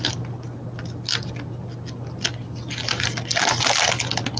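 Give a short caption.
Clear plastic shrink-wrap being torn and crumpled off a sealed box of trading cards. It comes in bursts of crinkling.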